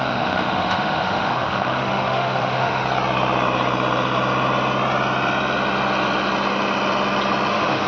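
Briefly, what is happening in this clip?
Mahindra Arjun Novo 605 tractor's diesel engine running steadily under heavy load as it drags a 9×9 disc harrow slowly in a low gear.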